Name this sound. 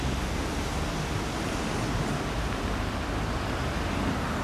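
siren, helicopter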